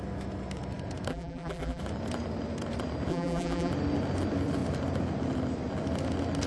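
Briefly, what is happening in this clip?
Detroit Diesel Series 60 diesel engine of a 2002 MCI D4000 coach, heard inside the cabin from the back seat.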